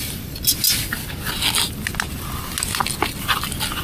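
Packaging of a meal pouch being crinkled and torn open: a run of sharp crackles and rips, loudest about a second in and again past the two-second mark.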